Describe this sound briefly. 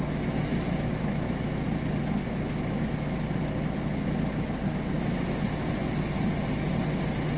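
JCB telehandler's diesel engine idling with a steady, even low drone.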